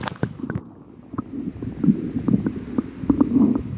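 Muffled underwater sound picked up by a submerged camera: dull rumbling and sloshing of moving water with scattered short knocks. About a second in, the open-air hiss drops away and everything turns low and muffled.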